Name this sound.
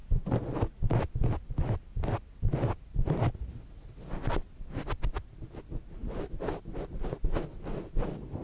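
makeup sponge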